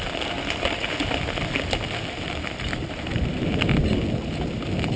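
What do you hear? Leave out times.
Mountain bike riding over a sandy dirt trail: wind rumbling on the microphone, with the small rattles and ticks of the bike over rough ground.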